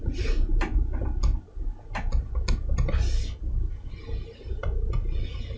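Plastic stylus nib on an XP-Pen Artist 15.6 Pro pen display, tapping and scratching across the screen in short drawing strokes: irregular sharp clicks mixed with brief scratchy strokes, over a low background rumble.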